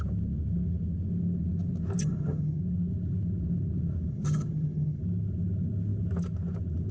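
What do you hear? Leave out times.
Steady low hum of a small motor pushing the kayak along.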